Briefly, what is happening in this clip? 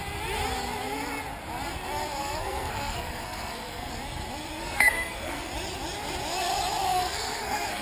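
Several 1/8-scale nitro RC buggy engines racing, their high-pitched whine rising and falling constantly as they rev through the track.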